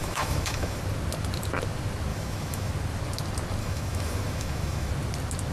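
Handling noise from hard plastic action-figure parts being fitted and pressed together by hand: a few scattered small clicks and taps, the sharpest about half a second in.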